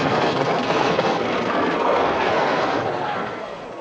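Continuous din of battle sound, the rumble of explosions from a war-film soundtrack, fading away over the last second.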